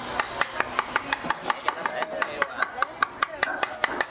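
Rapid, evenly spaced sharp knocks, about five a second, each with a short ring.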